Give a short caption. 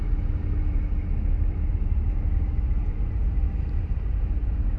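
Steady low rumble with a steady hum from a large container ship's machinery as it passes across the harbour water.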